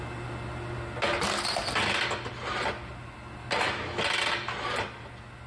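Forestwest BM11056 kinetic log splitter's 2 HP electric motor and flywheel running with a steady hum, while the ram is engaged twice, driving the log against the wedge; each stroke is a loud clattering crack lasting about a second and a half.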